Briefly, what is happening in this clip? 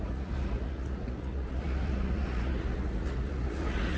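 City street ambience at night.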